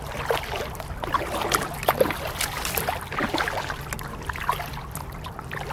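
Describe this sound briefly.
Kayak paddling: paddle blades dipping and splashing, with water trickling and dripping off them and scattered light knocks and taps at irregular moments.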